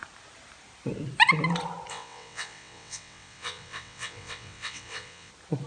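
A baby macaque eating food it has just been handed, with a scatter of soft clicks and smacks. A short vocal sound comes about half a second in, and another starts near the end.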